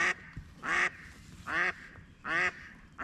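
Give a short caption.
Live decoy hen duck quacking.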